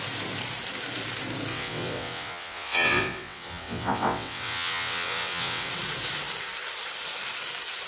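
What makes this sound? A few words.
frying omelette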